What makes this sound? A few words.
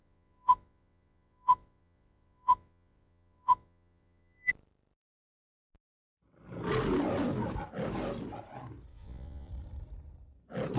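beeps and lion roar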